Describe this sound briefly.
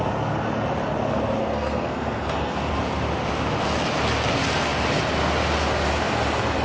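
Steady road traffic noise: a continuous low rumble with hiss and no distinct events.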